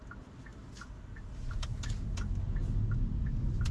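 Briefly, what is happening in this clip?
Low road and drivetrain rumble inside the cabin of a Hyundai Kona Hybrid, with a faint, evenly spaced ticking of the turn signal for a right turn. A few sharp knocks cut through.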